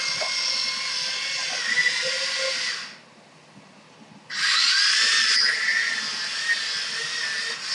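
Dagu RP5 tracked robot chassis driving on a hard floor, its small electric gear motors and tracks whining. The motors stop for about a second and a half just past the middle, then start again louder with a rising whine. Their speed follows the tilt of the controlling phone.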